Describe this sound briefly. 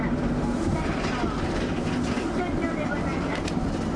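City bus driving through town, heard from inside the cabin: a steady low engine drone with road and rattle noise.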